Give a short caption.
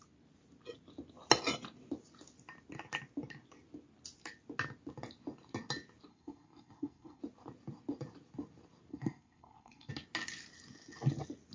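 A person eating close to the microphone: chewing and mouth sounds, with small irregular clicks and taps on a plate.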